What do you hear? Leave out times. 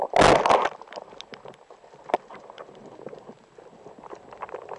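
Muffled underwater water noise around a diver.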